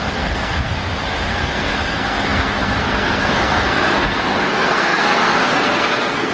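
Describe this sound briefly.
British Rail Class 150 Sprinter diesel multiple unit moving close alongside the platform: underfloor diesel engines running over the rumble of wheels on rail.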